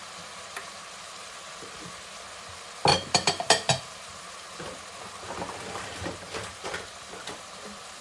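Ground beef mince and chopped tomatoes sizzling steadily in a metal pan. About three seconds in, a spoon scrapes and knocks sharply against the pan in a quick flurry as the mixture is stirred, followed by lighter scraping over the next few seconds.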